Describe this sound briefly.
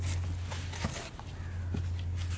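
Adobe bricks being handled at a rocket stove: gritty scraping and rustling with a few light knocks.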